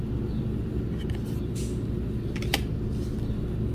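Trading cards being handled and shuffled in a stack, a few soft clicks and slides of card on card over a low steady hum.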